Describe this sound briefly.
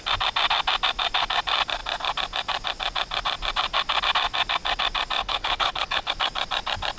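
A spirit box app playing from a phone's speaker.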